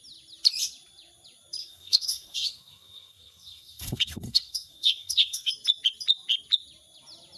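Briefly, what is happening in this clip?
Black-headed bulbul singing: bursts of rapid, high chirping phrases, repeated with short pauses.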